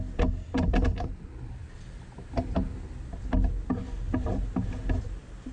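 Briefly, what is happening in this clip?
Small hand tools clicking, tapping and scraping against a ZF five-speed transmission case, in irregular sharp clicks over a steady low rumble.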